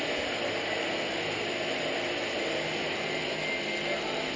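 Gas burner running with a steady roar under a cast iron pot of molten lead.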